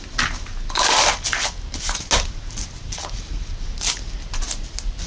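Gloved hands scooping loose garden soil mixed with sand and packing it into a small plastic cup: soft, irregular scrapes and crunches of soil, the longest about a second in.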